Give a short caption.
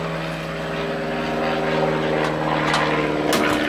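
A steady engine drone whose pitch slowly wavers, with a few sharp metallic clinks as a wire-mesh fryer basket is handled.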